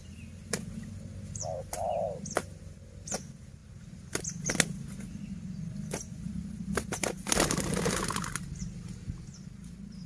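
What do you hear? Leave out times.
Spotted doves cooing in repeated short phrases, mostly in the first two-thirds, with wing flapping as the birds face off.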